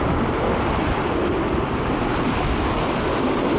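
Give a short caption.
Sea surf washing against a rocky shore, a continuous rush that rises and falls, with a crosswind buffeting the microphone.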